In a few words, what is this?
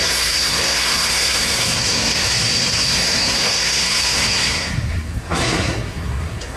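steam locomotive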